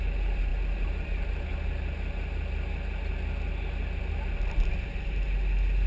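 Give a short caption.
Duramax LBZ 6.6-litre V8 turbodiesel idling in a steady low rumble.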